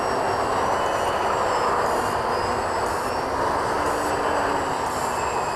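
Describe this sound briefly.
Electric motor and propeller of an RC plane droning in flight, its pitch slowly wavering as it flies around, over a steady hiss.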